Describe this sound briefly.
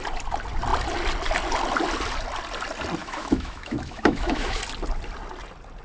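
A double-bladed paddle dipping and splashing in the water as a surf ski is paddled.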